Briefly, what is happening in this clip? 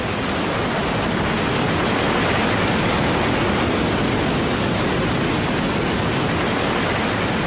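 Rushing water of a swollen, muddy river in flood pouring over rapids and low falls.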